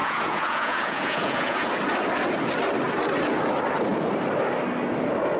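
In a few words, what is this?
jet aircraft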